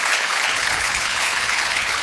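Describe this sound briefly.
Large audience applauding, starting suddenly a moment in and holding steady.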